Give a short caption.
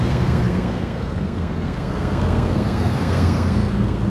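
Road traffic.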